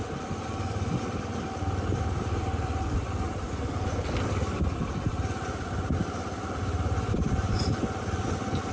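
Motorcycle engine running steadily while riding, with scattered knocks and rattles as the bike jolts over the broken road surface.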